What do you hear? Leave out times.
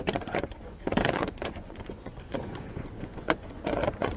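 Handling noise from work on dashboard wiring: irregular clicks and knocks of plastic connectors and multimeter probes, with short bursts of rustling from a knitted sleeve brushing close by.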